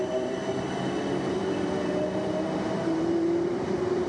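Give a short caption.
Class 455 electric multiple-unit trains.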